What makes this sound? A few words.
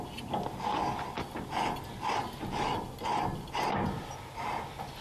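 propane cylinder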